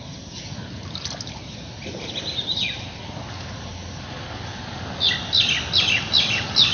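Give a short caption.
Water trickling and dripping as it is slowly poured from a measuring cylinder into a sunken evaporation pan to top it up, with birds chirping.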